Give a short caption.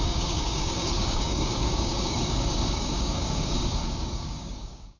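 London Overground Class 378 electric train running past on an elevated line: a steady rumble of wheels on rails.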